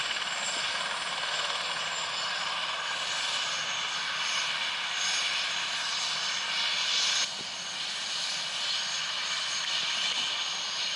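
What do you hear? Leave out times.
Airbus H130 (EC130 T2) helicopter running on the ground with its main rotor turning: a steady high turbine whine of several tones over a rushing noise.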